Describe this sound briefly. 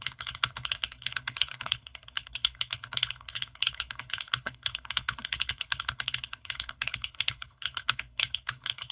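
Fast, continuous typing on a custom mechanical keyboard: a CannonKeys Rekt1800 with lubed Gateron RAW switches, foam-dampened case and PBT keycaps. It makes a dense run of rapid keystrokes that breaks off briefly a few times.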